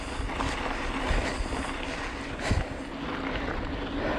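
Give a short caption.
Bicycle tyres rolling over a rough gravel dirt road, a steady rough noise with scattered knocks and clicks from stones and the bike rattling.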